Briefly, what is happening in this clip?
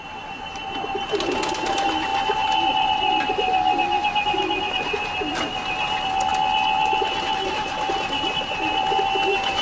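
Domestic pigeons cooing in short repeated calls under a steady two-note whistling drone, the sound of pigeon whistles carried by birds of a flock in flight.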